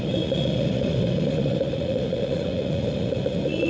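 Steady low background hum with faint light ticks scattered through it.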